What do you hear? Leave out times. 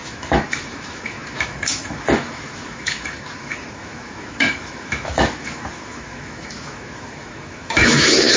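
Wooden spoon and wooden chopsticks stirring and scraping bibimbap in a stainless steel bowl, with scattered clicks and knocks against the metal.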